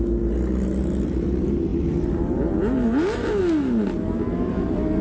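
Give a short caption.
Sport motorcycle engines accelerating hard, their pitch climbing and dropping sharply several times in quick succession, over a steady engine drone and wind rush.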